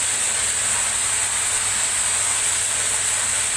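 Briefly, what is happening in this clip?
A loud, steady hiss like static that starts and stops abruptly, with a few faint clicks under it.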